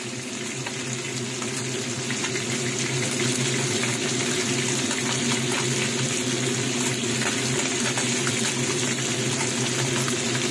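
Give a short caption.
A steady low hum from a kitchen appliance.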